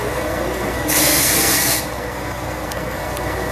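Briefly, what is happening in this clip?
Truck-mounted mobile crane's engine running steadily.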